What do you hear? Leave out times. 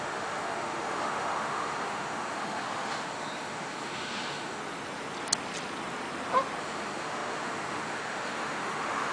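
A steady wash of lapping water and wind, with a few faint, brief higher calls here and there.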